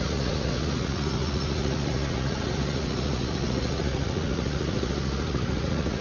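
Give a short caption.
Helicopter in flight heard from inside the cabin.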